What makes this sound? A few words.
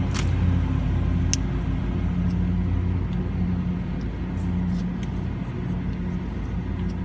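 engine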